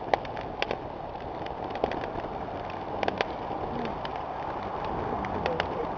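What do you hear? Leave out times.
Campfire crackling: irregular sharp pops and snaps of burning wood over a steady low hiss.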